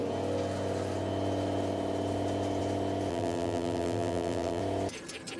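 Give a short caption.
A CNC face mill cutting across a metal block in a 3 mm-deep pass.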